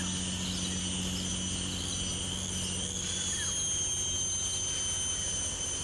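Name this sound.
hum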